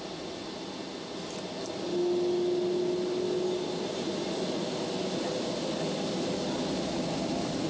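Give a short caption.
Cabin noise of a Boeing 757-200 taxiing onto the runway, its jet engines running steadily.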